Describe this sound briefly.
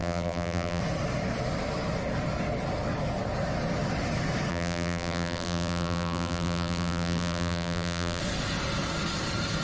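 High-pressure drain jetter running, with water jetting through the drain line.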